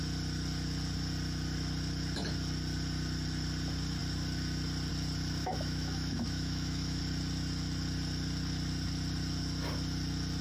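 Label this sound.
router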